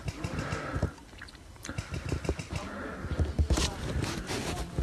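Handling noise of a covered phone: cloth rustling and scraping over the microphone, with irregular soft thumps and clicks.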